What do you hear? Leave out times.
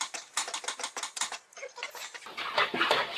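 Wooden spoon stirring thick chocolate fudge and marshmallows fast in a stainless steel pot.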